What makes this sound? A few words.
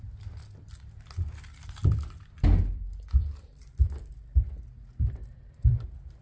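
footsteps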